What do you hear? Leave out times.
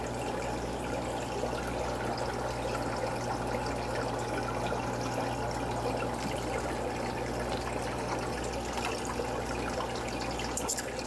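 Aquarium pump and filter equipment running: a steady electric hum with water moving.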